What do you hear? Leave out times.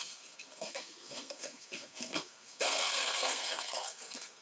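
Pieces of bark rustling and scraping as gloved hands take them from a stainless-steel bowl and set them into a glass jar, with light clicks and knocks against the glass and the bowl.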